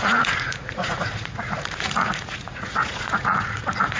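Domestic ducks on a pond quacking on and off: a run of short quacks that come closer together in the second half.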